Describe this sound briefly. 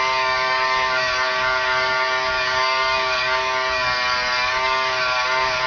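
Electric hair clippers buzzing steadily while cutting lines into short hair, the pitch wavering slightly now and then.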